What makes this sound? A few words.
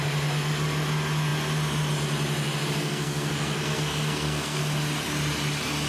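jeep engine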